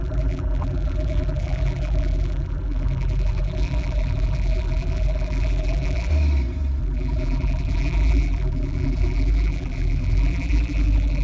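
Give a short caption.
Willys jeep engine running at low revs under load while crawling over rock ledges. The revs rise and fall as the throttle is worked.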